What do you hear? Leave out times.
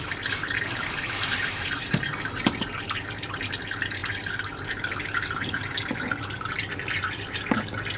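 Water dripping and trickling without a break, with scattered small clicks and wet knocks from a knife and hands working on a wet cutting board.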